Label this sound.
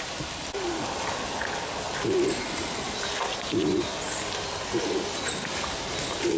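animal call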